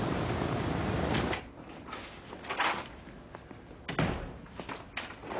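Steady drone of a B-29 Superfortress's radial engines, cut off abruptly after about a second and a half. Then a wooden door opening and closing, with a few sharp knocks.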